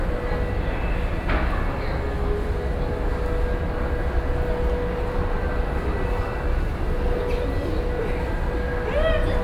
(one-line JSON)
{"title": "ESLITE SPECTRUM SONGYAN STORE - soundwalk", "date": "2013-09-10 14:26:00", "description": "ESLITE SPECTRUM SONGYAN STORE, Sony PCM D50 + Soundman OKM II", "latitude": "25.04", "longitude": "121.56", "altitude": "9", "timezone": "Asia/Taipei"}